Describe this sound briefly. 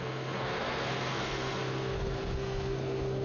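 Ocean surf: waves breaking and washing in.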